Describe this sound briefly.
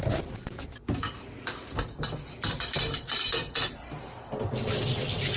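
Chopsticks and a knife clicking and scraping against a stainless steel bowl.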